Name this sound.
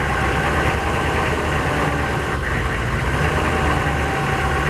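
dump truck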